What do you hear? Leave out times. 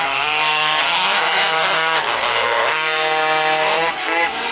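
Several large-scale petrol RC cars racing, their small two-stroke engines revving up and down in many overlapping whining pitches that rise and fall as they speed past.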